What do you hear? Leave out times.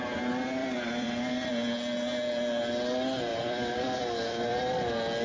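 Several 30 hp outboard engines on racing tunnel boats running hard, their pitch wavering up and down as the boats race.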